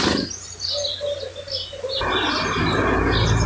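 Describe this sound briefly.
Wild birds at a feeder.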